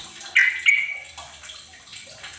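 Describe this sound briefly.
Yellow-vented bulbul (trucukan) calling.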